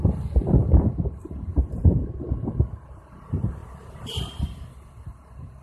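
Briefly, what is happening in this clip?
Wind buffeting a moving microphone over road and traffic noise, with a faint steady whine throughout.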